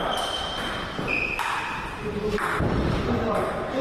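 Table tennis ball being struck by rackets and bouncing on the table during a rally: a few sharp clicks, several followed by brief ringing pings, in a reverberant hall.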